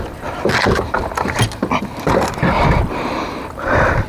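Magnet-fishing rope hauled up hand over hand over a wooden railing: uneven rustling and scraping of the rope, with a few sharp knocks.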